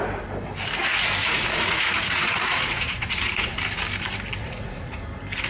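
Thin plastic sheets crinkling and rustling as they are handled and spread flat on a workbench, followed by a couple of light ticks near the end.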